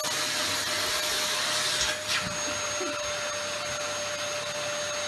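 Canister vacuum cleaner running with a steady whine over a rushing airflow, with a short louder rush a little after two seconds in.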